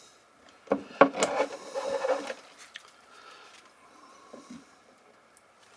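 Small handling noises of wiring work: a few sharp clicks and rustling from about a second in to two and a half seconds, as a wire and an insulated crimp terminal are worked by hand and crimping pliers are taken up from a wooden table, then faint scattered taps.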